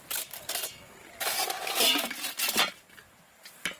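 Metal lid of a charcoal kettle grill being set back on: a short scrape, then a longer scraping clatter of metal on metal, and a small click near the end.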